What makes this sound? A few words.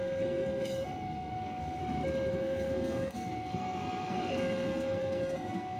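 level crossing alarm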